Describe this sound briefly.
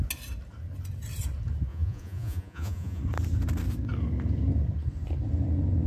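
Small dogs licking and eating meat off a metal spoon, with a few sharp clinks of the spoon against a stainless steel bowl.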